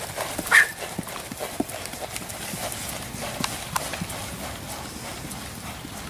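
Hoofbeats of a ridden horse trotting on a gravel path: a steady run of clip-clop strikes. One short dog bark sounds about half a second in.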